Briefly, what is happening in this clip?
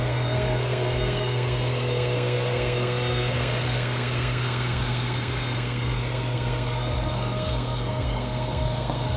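Steady mechanical drone of the machine hauling on a rope and pulley to tip an uprooted tree stump over, running evenly under load.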